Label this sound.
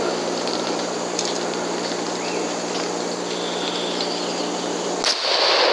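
gunshot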